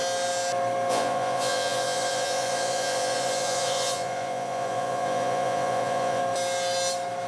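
A workshop power-tool motor running steadily with a whining tone, with stretches of high hiss and scraping that come and go. The sound fades out near the end.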